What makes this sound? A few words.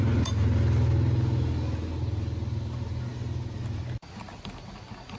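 engine hum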